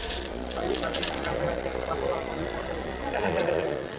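Street ambience: indistinct background voices over a steady low rumble, with a few light clicks early on and a woman laughing briefly near the end.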